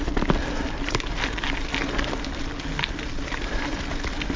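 Trek Supercaliber mountain bike ridden uphill on a muddy dirt forest track: the tyres crackle over wet ground, with a steady scatter of clicks and knocks from the bike, over a low rumble.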